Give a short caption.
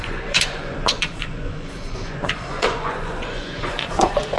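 Plastic backgammon checkers clacking on the board as they are picked up and set down: scattered sharp clicks.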